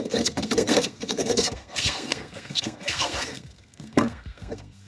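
A metal bench plane shaving a resawn maple board in a bench vise, taking it down toward a quarter-inch thickness. There is a run of scraping cutting strokes, then a few single strokes, and two sharp knocks near the end.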